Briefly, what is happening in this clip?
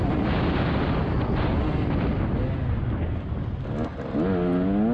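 Motocross dirt bike engine running hard at race pace under a loud noisy haze.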